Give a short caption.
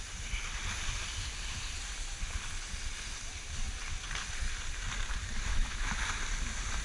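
Skis sliding and scraping over groomed snow during a downhill run, a steady hiss that swells in places, with wind rumbling on the microphone.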